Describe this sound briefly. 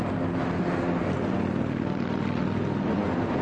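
A steady mechanical drone with a constant hum that holds the same pitch throughout, like an engine running nearby.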